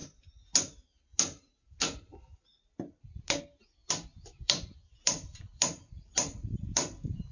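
Hammer striking wood in steady, evenly spaced blows, about fifteen in all, roughly one and a half a second. A low rumble sits under the last couple of blows.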